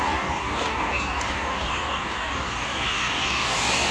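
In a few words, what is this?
car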